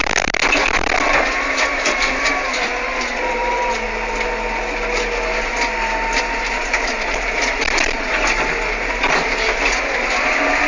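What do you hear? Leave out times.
Tractor running, heard from inside the cab while it drives: a steady engine drone with a whine that wavers slightly in pitch.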